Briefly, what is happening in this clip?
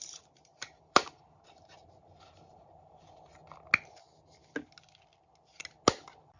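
Small plastic compact cases clicking open and shut, a handful of sharp snaps, with a brief rustle of sequins and confetti being tipped out of them.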